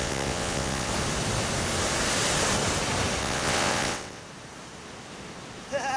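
Large ocean wave crashing: a loud rush of surf for about four seconds that drops suddenly to a quieter wash of water.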